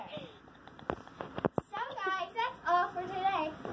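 A child's voice, untranscribed speech or vocalising, from about halfway in, after a few light knocks.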